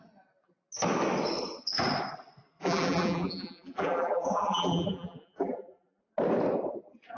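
Hard jai alai ball (pelota) hitting the fronton's walls and floor: about seven sharp cracks, roughly one a second, each echoing through the court, several with a brief high tone.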